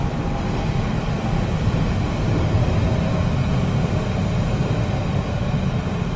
Schöneberger Südgelände, Berlin - pedestrian bridge, entrance to park, ambience
on the iron pedestrian bridge, entrance to art & nature park Schöneberger Südgelände, which is closed during the night and opens 9:00am. Area ambience with trains, heard on top of the bridge.
(Sony PCM D50, DPA4060)